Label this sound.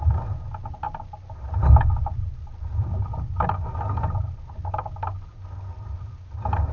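water splashing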